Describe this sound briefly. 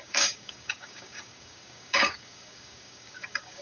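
Small plastic and metal parts of a model train truck clicking and tapping against each other and the tabletop as the truck is handled and put back together: irregular sharp clicks, a dozen or more.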